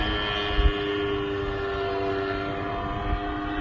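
O.S. Max .50 glow engine of a radio-controlled Extra 300S model plane in flight, a faint, steady drone from high overhead. The pilot thinks the engine is overheating.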